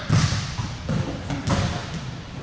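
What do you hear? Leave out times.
A basketball thudding on a hardwood gym floor.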